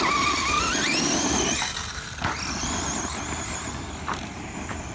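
Electric motor and gear drive of a 1/10-scale Pro-Line PRO-MT 4x4 RC monster truck, running on 2S, whining and rising steeply in pitch as the truck accelerates across dirt, then holding a high, fairly steady whine. A single sharp knock about two and a half seconds in.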